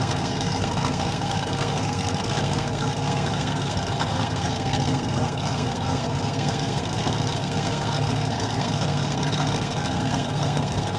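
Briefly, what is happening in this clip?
Cammed OBS Chevrolet pickup engine idling steadily just after a cold start, running through long-tube headers and 2½-inch dual exhaust with an X-pipe.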